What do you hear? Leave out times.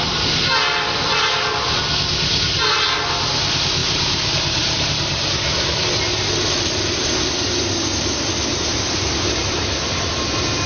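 Norfolk Southern diesel freight train.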